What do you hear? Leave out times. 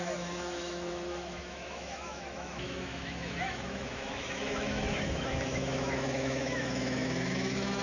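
48cc racing scooter engines running at high revs.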